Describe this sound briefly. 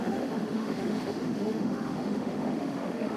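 Indistinct chatter of several passengers inside a moving bus, over the steady hum of the engine and road noise.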